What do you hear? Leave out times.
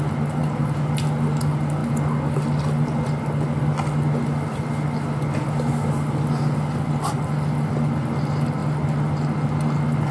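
A person eating rice and fried fish with bare fingers: chewing, food handled on a plate, and scattered small clicks, over a steady low hum.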